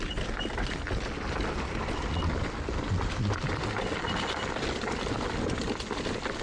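Zero 10X electric scooter riding over a bumpy dirt trail: tyres rolling over dirt and dry leaves, with a steady stream of short knocks and rattles from the scooter as it goes over bumps.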